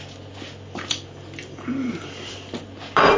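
A ceramic plate being handled and set down, with a few faint taps and then several sharp clattering knocks against a hard surface near the end.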